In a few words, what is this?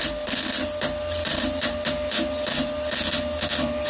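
welder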